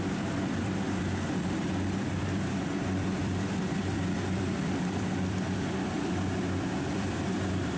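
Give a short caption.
Kubota DC70 combine harvester's four-cylinder diesel engine running steadily under load as it harvests rice, a constant low hum.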